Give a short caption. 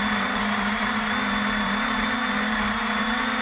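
The brushless motors and 5-inch Gemfan propellers of a 250-size FPV quadcopter in flight, heard from the camera mounted on the frame.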